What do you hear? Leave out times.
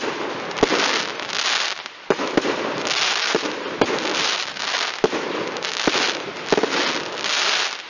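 Aerial fireworks display.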